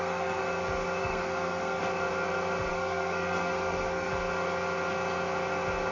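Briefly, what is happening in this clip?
Surface grinder with its grinding wheel spinning at just under 1,800 rpm, a steady hum made up of several even tones. The wheel is well balanced, its vibration under half a micron.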